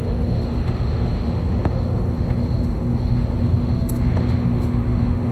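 Night-time outdoor ambience: a steady low hum and rumble with faint, evenly repeated cricket chirps, and a few faint clicks about two and four seconds in.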